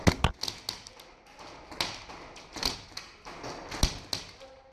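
Airsoft skirmish sounds: a scattered run of sharp taps and cracks at irregular intervals, of the kind made by airsoft guns firing and BBs striking wood.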